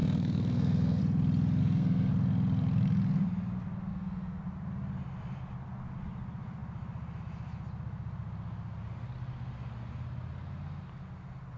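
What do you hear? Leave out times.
Motorcycle engine approaching and passing close, loud.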